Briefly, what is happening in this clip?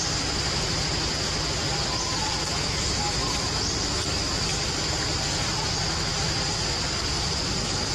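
Steady high-pitched drone of insects in the surrounding vegetation, with a low steady rumble beneath.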